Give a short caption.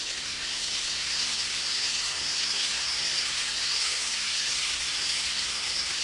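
N-scale model trains running on the layout's track: a steady hissing whir of small wheels and motors, swelling and easing slightly.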